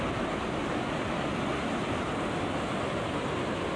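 Surf breaking on a sandy beach: a steady, even rushing noise with no separate wave strikes.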